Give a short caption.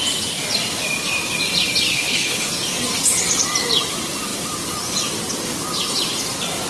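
Outdoor background hum with birds chirping and calling in quick short notes throughout.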